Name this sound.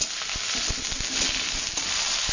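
frying food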